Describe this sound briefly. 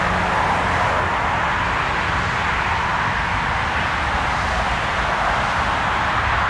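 Steady jet engine noise from an Airbus A320's CFM56 turbofans as the airliner rolls out along the runway after landing.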